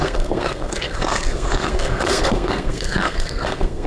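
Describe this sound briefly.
Close-up crunching of ice coated in matcha powder as it is bitten and chewed.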